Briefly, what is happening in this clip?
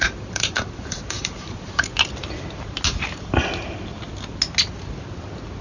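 White plastic tubes and elbow fittings knocking and clicking as they are handled and pushed together: scattered sharp clicks.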